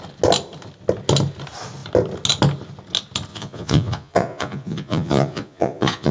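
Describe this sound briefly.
Hand ratchet wrench clicking in quick runs with scattered knocks, as it turns the screws in a shower drain set in a foam shower pan.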